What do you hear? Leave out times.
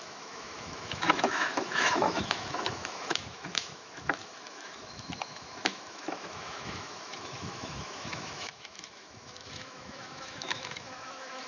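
Knife slicing a trout fillet away from the rib bones on a wooden cutting board, giving irregular light scrapes and ticks, over a steady insect buzz.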